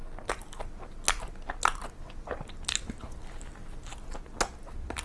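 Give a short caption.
Close-up biting and chewing of a Krispy Kreme doughnut with a crunchy cookie-crumb topping: a dense, irregular run of small crunches and mouth clicks.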